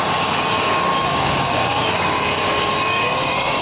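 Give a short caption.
Radio-controlled scale model hovercraft running its fans and propellers, a steady whirring whine whose pitch swings up and down several times.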